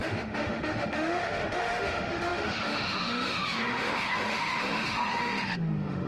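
LS V8 engine revving hard with its pitch wavering while the rear tyres spin and squeal in a burnout. The tyre noise stops about five and a half seconds in and the engine note carries on.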